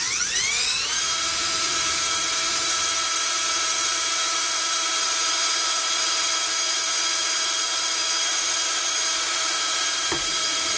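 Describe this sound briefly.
Clicks and knocks of handling.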